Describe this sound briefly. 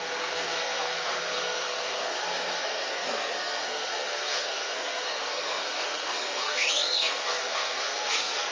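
Steady blowing of an electric hair dryer.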